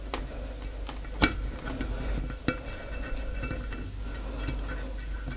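Thin dogwood twigs clicking and scraping against a glass vase as they are fed in and bent around its inside; a few light clicks, the sharpest about a second in.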